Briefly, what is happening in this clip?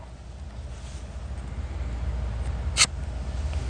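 Camera handling noise.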